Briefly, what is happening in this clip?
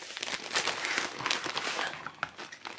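Plastic mailer bag crinkling and rustling as it is cut open with scissors and handled, in irregular crackly bursts.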